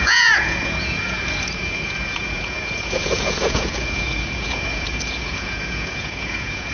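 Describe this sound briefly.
House crows cawing.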